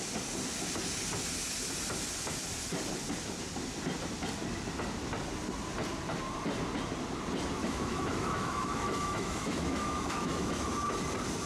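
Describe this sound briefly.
R68 subway train running over the track switches, its wheels rumbling and clacking on the rails.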